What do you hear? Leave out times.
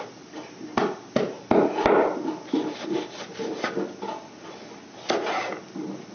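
Heavy broad-bladed knife chopping through green mango onto a wooden cutting board, in sharp knocking chops.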